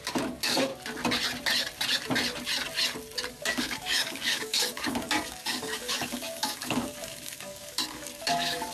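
Metal spatula scraping and stirring scrambled egg around a metal wok, about two strokes a second, over the sizzle of the egg frying.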